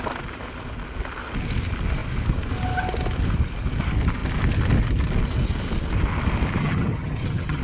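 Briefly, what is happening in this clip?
Mountain bike descending a dirt trail at speed: wind rushing over the camera microphone, tyres rolling over the dirt, and the bike rattling and knocking over bumps. The wind noise is heaviest in the first part and eases as the trail enters the woods.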